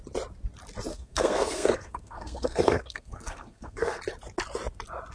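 Close-up eating sounds of a person biting and chewing spiced sheep's head meat: irregular bursts of chewing and biting with small clicks, the loudest burst about one and a half seconds in and another near the middle.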